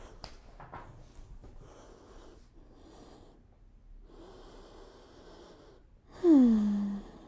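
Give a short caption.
A person breathing slowly in and out.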